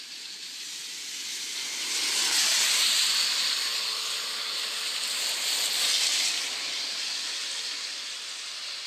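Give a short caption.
A road vehicle passing close by on a wet road.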